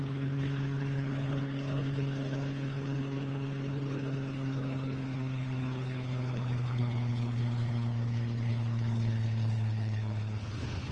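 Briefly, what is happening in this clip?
Diesel farm tractor engine at full throttle, pulling a weighted sled. Its pitch sinks slowly as the load builds.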